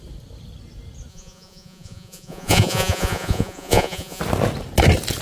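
Four sharp blows about a second apart, starting near the middle after a quiet start, with lighter knocking between them, like wood being chopped or struck.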